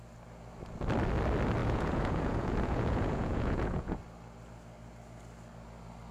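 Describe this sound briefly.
2008 Carrier 2.5-ton central air-conditioner condensing unit running with a steady hum.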